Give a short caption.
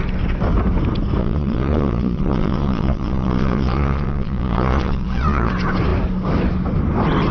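Wind buffeting the microphone over the steady hum of a boat engine, on a fast inflatable boat ride across open water.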